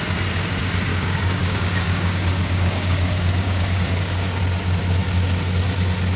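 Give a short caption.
Tracked rice combine harvester's diesel engine running steadily as it harvests, a continuous low hum with the rattle of the machine above it.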